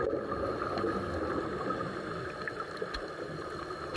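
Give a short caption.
Scuba regulators heard underwater.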